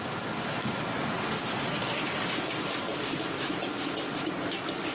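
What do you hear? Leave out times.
Stir-frying in a wok on a gas wok range: a steady hiss of the burner and sizzling food, with a metal ladle scraping and knocking against the wok as diced filling is tossed.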